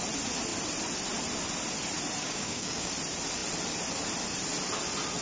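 Waterfall rushing: a steady, unbroken noise of falling water.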